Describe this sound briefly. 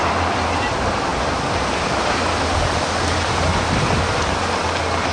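Steady, even outdoor stadium background noise like a soft hiss, with no distinct events.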